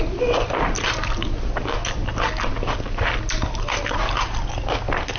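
Close-miked chewing of a mouthful of chicken salad with raw onion: irregular wet crunches and sharp mouth clicks.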